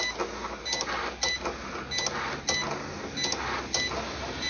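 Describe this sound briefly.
Cricut Explore Air 2 cutting machine's motors and rollers moving the mat and the blade carriage during a calibration run.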